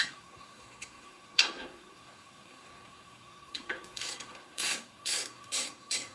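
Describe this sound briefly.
Socket ratchet clicking as screws are backed out: a few single clicks.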